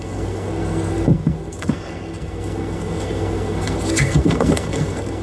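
Tarot cards being handled and shuffled: a few short, sharp card taps and snaps, over a steady low hum.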